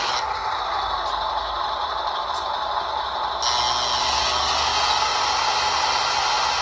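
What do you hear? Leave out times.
Electric hydraulic pump of an RC truck-mounted Palfinger loader crane, whirring steadily as the crane's boom is raised and telescoped out.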